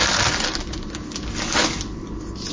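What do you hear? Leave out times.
Plastic food packaging crinkling and tearing in gloved hands: a run of sharp crackles as the film is peeled off a tray of sliced sausage.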